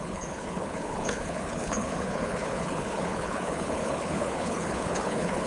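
Steady rushing of water from a small waterfall, an even hiss with no rhythm.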